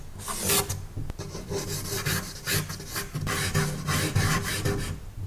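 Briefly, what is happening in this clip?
Charcoal stick scratching and rubbing across drawing paper in quick, repeated hatching strokes.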